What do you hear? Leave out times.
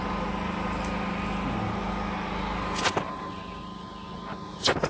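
Portable generator engine running steadily with a constant hum.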